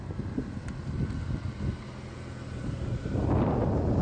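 A 1999 Plymouth Prowler's 3.5-litre V6 engine running as the car drives toward the camera, a steady low rumble that grows louder and fuller near the end as it comes close.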